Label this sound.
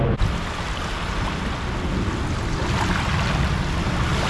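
waves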